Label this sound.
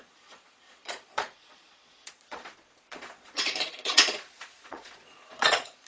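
wood handling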